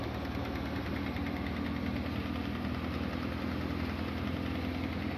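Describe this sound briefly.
Fiat 480 tractor's three-cylinder diesel engine running steadily, driving a threshing machine through its PTO shaft, with the thresher running at the same time.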